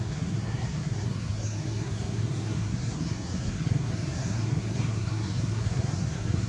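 Steady low outdoor rumble, with a few faint, short high chirps about every three seconds.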